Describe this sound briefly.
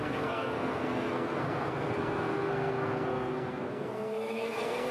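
Cars racing at highway speed.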